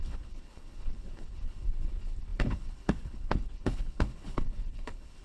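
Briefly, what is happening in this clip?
Foam mattress sections being handled and laid onto a plywood bed platform in a camper van, over a steady low rumble.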